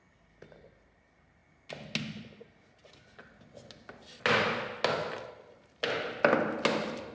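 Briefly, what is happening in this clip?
Small spatula stirring tapioca flour into thick blended chicken paste in a plastic blender jug: repeated stirring and scraping strokes.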